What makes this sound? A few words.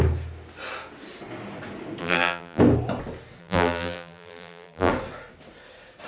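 door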